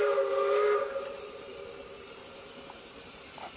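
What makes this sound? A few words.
steam train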